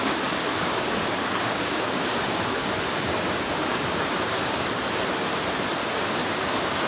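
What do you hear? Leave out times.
Creek rapids: water rushing over a low rocky cascade in a steady, unbroken rush.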